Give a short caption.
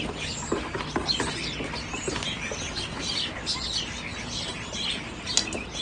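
House sparrows chirping over and over, many short overlapping chirps, with scattered light taps.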